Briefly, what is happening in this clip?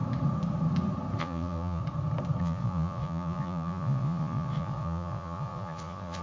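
Giant sequoia trunk still burning inside its hollow: a steady low rushing sound with scattered sharp crackles and pops from the embers.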